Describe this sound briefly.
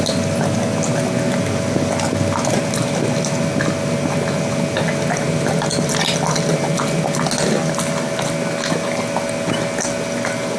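A pit bull–type dog slowly chewing a peanut-butter-filled pretzel snack: faint crunches and mouth clicks at irregular intervals.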